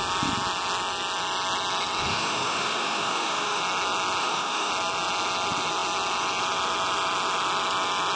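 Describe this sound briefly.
An electric toothbrush running with a steady buzz.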